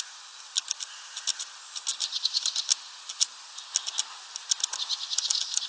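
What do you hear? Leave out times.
Great tit pecking at the feeder: a run of sharp, irregular taps and clicks, bunched in quick clusters, with short scratchy rustles between them.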